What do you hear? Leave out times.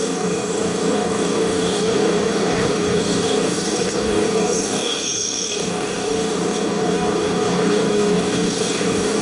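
An Abrasive Machine Tool Co. 3B surface grinder runs with a steady motor and spindle hum while its 12-inch wheel grinds a steel knife blank in passes.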